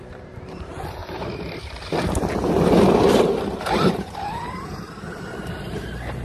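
The brushless electric motor of a JLB Cheetah radio-controlled truck whines and its tyres run over loose gravel as it drives close past. The sound is loudest about two and a half to three and a half seconds in, and the whine rises in pitch just after as the truck speeds away.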